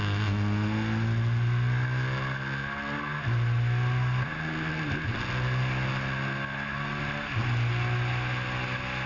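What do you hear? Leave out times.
KTM 990 SMR's V-twin engine heard from the bike at speed, over wind rush.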